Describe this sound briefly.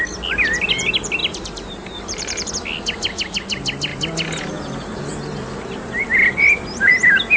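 Songbirds singing loud, varied whistled phrases and rapid trills, phrase after phrase, over the steady buzzing of honeybees at a hive entrance.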